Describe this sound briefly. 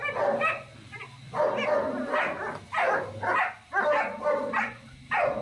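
Dog barking repeatedly, loud and sharp, in short runs of barks with brief pauses between them.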